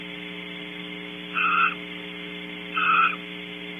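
Barn owl giving two short calls about a second and a half apart, over a steady electrical hum.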